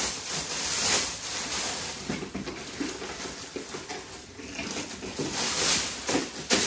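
Shopping bags rustling and crinkling as someone rummages through them and lifts a shoe box out, an uneven run of crackles and scrapes that grows busier near the end.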